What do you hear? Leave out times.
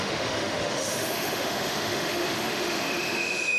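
Freight train's cars rolling over a stone arch viaduct.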